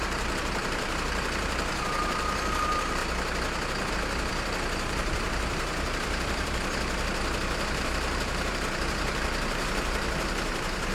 Walking Holme Sids Cafe
Traffic passing at the central junction in Holmfirth. Walking Holme